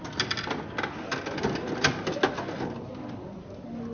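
Sharp clicks and rattles from a gacha capsule vending machine as coins are fed into its slot. The clicks come thick for about two and a half seconds, then thin out.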